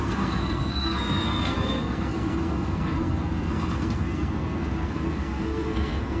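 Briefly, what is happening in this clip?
CAT 7495 electric rope shovel digging and loading a haul truck: a steady heavy machinery drone with a constant hum.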